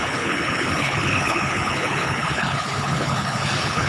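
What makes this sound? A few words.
ambient noise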